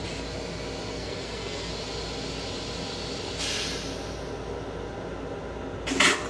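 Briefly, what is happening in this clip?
Long Island Rail Road M7 railcar toilet flushing.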